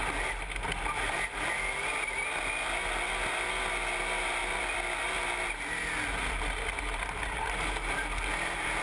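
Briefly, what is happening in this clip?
Dirt late model race car's V8 engine at racing speed, heard from inside the cockpit. It runs loud and hard, its pitch dipping and climbing back again several times as the car goes through the corners.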